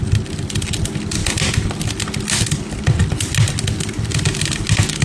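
Footsteps crunching in deep snow: a run of irregular crisp crunches over a low rumble.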